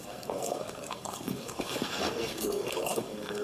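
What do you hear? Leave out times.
A person chewing french fries with the mouth closed, faint.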